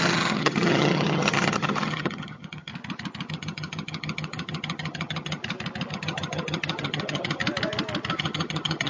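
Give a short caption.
Harley-Davidson V-twin idling with a steady pulse through chrome staggered dual exhaust pipes.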